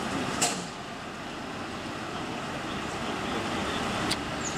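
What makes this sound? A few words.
train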